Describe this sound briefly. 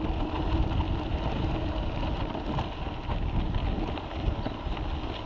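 Mountain bike descending a rough trail at speed: wind buffeting the microphone with the rattle and bumps of the bike over the terrain, loud and uneven.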